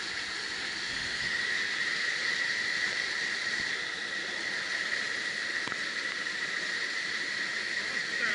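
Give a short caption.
Man-made waterfall pouring down a concrete wall onto a person and into the pool below.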